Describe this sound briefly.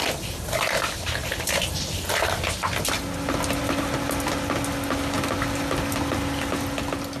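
Irregular sharp ticks and taps of hailstones and dripping meltwater over a soft crackling background.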